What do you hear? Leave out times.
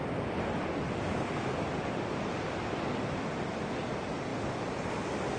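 Ocean surf breaking and washing up a sandy beach.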